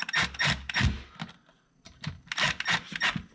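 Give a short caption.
Cordless drill driving stainless steel machine screws into a safe lock's mounting plate in short bursts, with fast runs of clicking.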